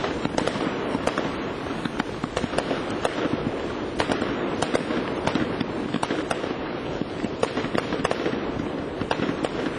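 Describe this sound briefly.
Professional firework display.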